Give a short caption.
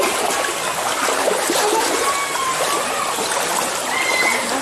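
Running water of a rocky stream, steady rushing with splashes throughout.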